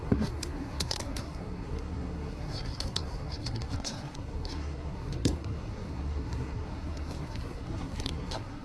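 Fillet knife working along a gafftopsail catfish's backbone and rib cage, with scattered clicks and scrapes of the blade on bone, over a steady low hum.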